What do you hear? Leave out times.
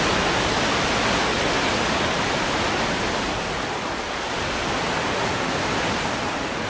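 A steady, even rushing noise with no pitch or rhythm. It swells a little.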